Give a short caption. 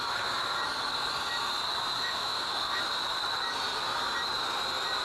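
Small toy quadcopter's four propellers whirring in a steady high-pitched whine as it hovers.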